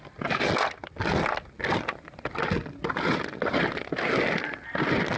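Small cooked clams in their shells being scooped and stirred, the shells clattering and crunching against each other in irregular bursts with sharp clicks.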